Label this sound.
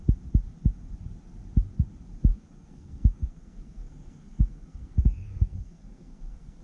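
handling noise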